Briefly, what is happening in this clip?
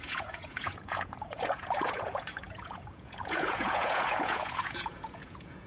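Hands groping and splashing in shallow, muddy canal water while feeling for fish.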